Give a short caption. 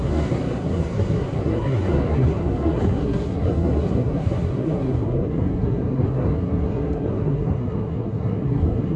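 New York City subway car in motion, heard from inside: a steady rumble and rattle of the wheels on the track.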